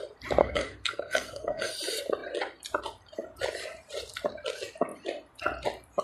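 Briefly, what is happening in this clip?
Close-up wet chewing and lip smacking: a person eating a spicy Thai tam sua salad of khanom jeen rice noodles and raw greens by hand, with many short irregular smacks and crunches.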